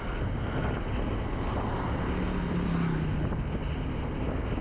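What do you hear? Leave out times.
Wind rushing over the microphone on a moving motorbike, with the bike's engine running underneath and changing pitch now and then.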